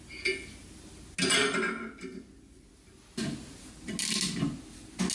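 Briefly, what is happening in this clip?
Steel flaring tool and brake line being worked in a bench vise: irregular metal clinks and scraping strokes.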